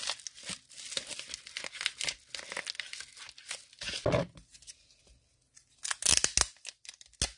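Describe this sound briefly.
Black plastic bubble mailer being torn open by hand, in a run of rips and crinkling rustles.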